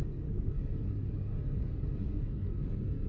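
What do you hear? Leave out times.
Steady cabin noise of a Boeing 777-200ER heard from a window seat: a loud, even rumble of the engines and airflow with a faint steady whine on top.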